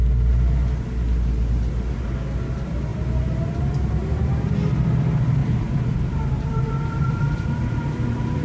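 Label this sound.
rumble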